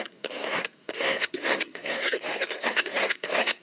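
Pencil scratching on paper in quick repeated sketching strokes, about three a second.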